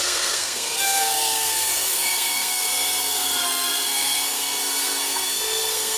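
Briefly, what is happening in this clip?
Portable jobsite table saw ripping a cedar board lengthwise: a steady motor-and-blade whine over the noise of the cut.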